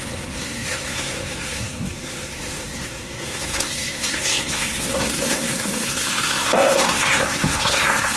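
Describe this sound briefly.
Tap water running into a bowl as pieces of katla fish are rubbed and rinsed by hand, with splashing and a few sharp knocks.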